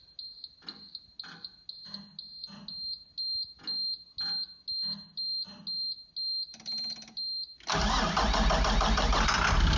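School bus dashboard warning beeper sounding with the key on, a high steady beep repeating about three times a second. Near the end the starter cranks briefly and the bus engine catches and runs, showing the bus still starts with the interlock wiring removed.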